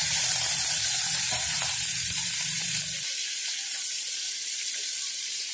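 Prawns and garlic sizzling in hot oil in a stainless steel kadai, stirred and scraped with a steel spatula. A low hum underneath cuts off about three seconds in.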